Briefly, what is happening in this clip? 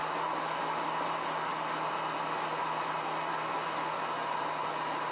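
Electric honey extractor running steadily: a continuous motor whir with an even hum underneath, unchanging throughout.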